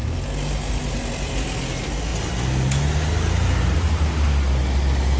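Cars and a van driving past at close range, engines running and tyres on the road. The low engine hum grows louder about halfway through as the van passes.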